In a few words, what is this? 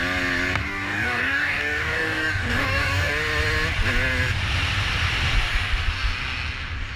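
motorcycle engine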